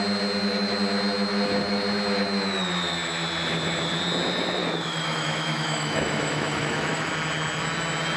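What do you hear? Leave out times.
Quadcopter motors spinning APC 11x4.7 propellers, heard close from the onboard camera.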